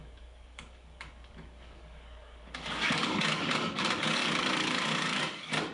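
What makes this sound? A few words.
cordless drill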